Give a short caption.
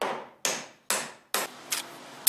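A hammer driving nails into wooden house framing: a quick run of blows.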